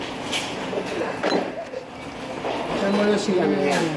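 Background chatter of a busy dining room, with one sharp knock about one and a half seconds in, then a person's voice near the end.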